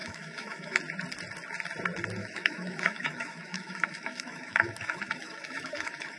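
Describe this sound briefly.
Underwater ambience heard through a GoPro's waterproof housing: a steady hiss peppered with frequent small clicks and crackles.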